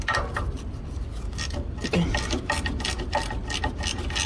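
Ratchet wrench clicking in quick, uneven strokes with some scraping, loosening the 10 mm bolts that hold the PM sensor box.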